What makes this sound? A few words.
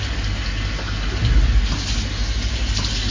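faucet sprayer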